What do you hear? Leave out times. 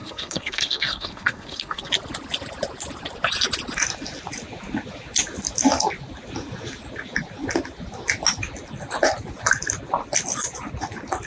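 Close-miked eating.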